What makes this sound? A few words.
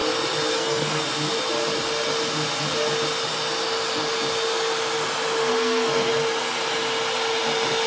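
CNC router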